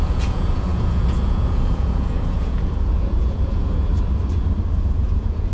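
Steady low rumble of a VIA Rail passenger train, with a few faint clicks over it.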